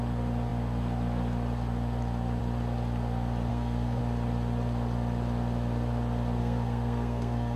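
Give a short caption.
Small motorboat's engine running steadily under way, a constant low drone that does not change in pitch or loudness.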